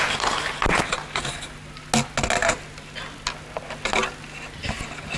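The tail of applause fading out at the start, then scattered short knocks, taps and clinks of a laptop and its cables being handled at a lectern, over a faint steady low hum.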